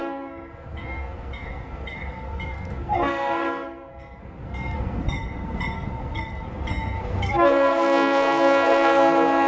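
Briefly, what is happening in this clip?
Diesel freight locomotive's air horn, a GE C40-8W's.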